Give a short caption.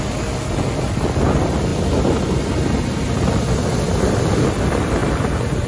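Ocean surf breaking and washing up a sandy beach, mixed with strong wind buffeting the microphone as a steady low rumble.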